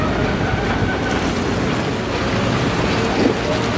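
Steady outdoor rumble of wind buffeting the microphone at a harbour's edge. A faint steady hum comes in about three seconds in.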